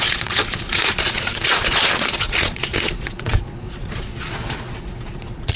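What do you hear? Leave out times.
Foil trading-card pack wrappers being torn open and crinkled by hand, in irregular bursts.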